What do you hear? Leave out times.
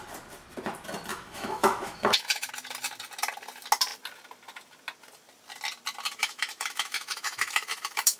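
Scissors cutting through thin cardboard: a long run of crisp, irregular snips and crunches, coming in quick flurries with short pauses between them.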